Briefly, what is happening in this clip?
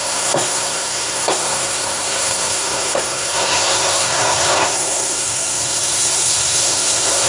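Carbon arc gouging torch.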